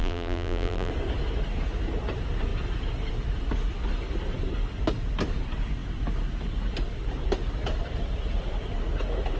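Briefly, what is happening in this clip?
DL-41 diesel locomotive of a narrow-gauge forest railway running steadily along the line.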